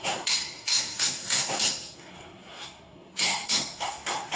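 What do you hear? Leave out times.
A hammer striking a chisel, chipping a groove into a concrete floor.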